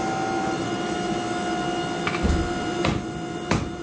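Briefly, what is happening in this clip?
Hand hammer striking hot steel on an anvil.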